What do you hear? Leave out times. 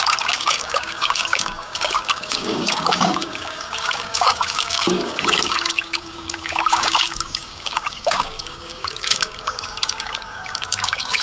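Hands rinsing raw chicken breasts in a large metal basin of water: irregular splashing, sloshing and dripping as the meat is rubbed and lifted in and out of the water.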